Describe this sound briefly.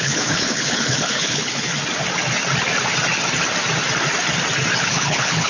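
Small rocky creek pouring steadily over a low cascade between rocks, a continuous rush of running water.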